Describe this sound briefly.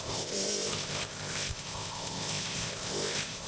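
Shindaiwa RK3026-PT 25.4 cc two-stroke brush cutter running while mowing tall grass. Its engine pitch rises and falls continuously as the throttle and cutting load change, over a hiss of grass being cut, with a few sharp ticks.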